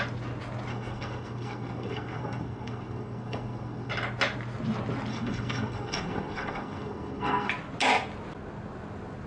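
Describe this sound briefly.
Small metal clicks and taps of tools and bolts on an Industry Nine aluminium bicycle stem.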